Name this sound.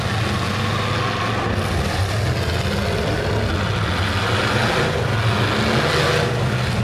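car engine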